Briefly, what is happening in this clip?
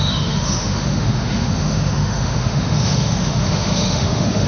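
Steady low outdoor rumble like distant road traffic, with a few short high chirps scattered through it.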